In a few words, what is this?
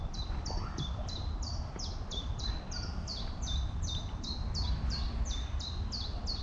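bird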